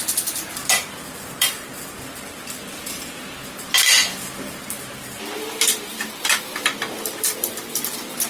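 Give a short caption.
Sharp metallic clicks and clinks of a homemade steel clamp being handled on a steel workbench.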